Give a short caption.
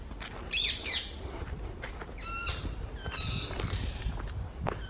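Wild birds calling in woodland.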